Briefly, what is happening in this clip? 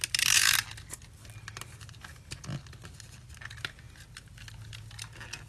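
Tombow Mono Permanent adhesive tape runner drawn across paper planner pages, laying down glue tape in two hissing strokes.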